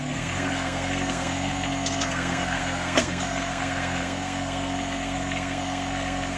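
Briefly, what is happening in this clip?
John Deere sub-compact tractor's three-cylinder diesel engine idling steadily.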